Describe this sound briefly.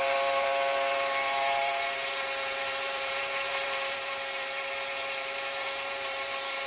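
A milling machine's spindle running with a 5/16 in end mill cutting through 5 mm steel angle: a steady machining whine with several fixed tones.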